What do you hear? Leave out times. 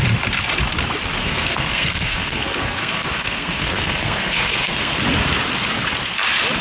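Canoe being forced through slush ice on a freezing river: ice grinding, scraping and knocking against the hull and paddles, with wind on the microphone and brief voices.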